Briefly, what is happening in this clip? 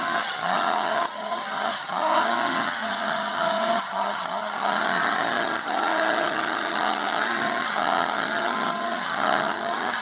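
Einhell GE-BC 43 AS petrol brushcutter's two-stroke engine running hard as its nylon line cuts grass, the pitch rising and falling over and over as the throttle is worked.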